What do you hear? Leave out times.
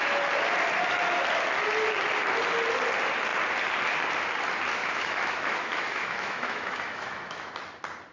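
Audience applauding, with a few cheering voices over the clapping.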